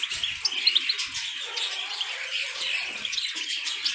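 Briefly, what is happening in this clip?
Small caged songbirds, canaries and finches, chirping and twittering continuously.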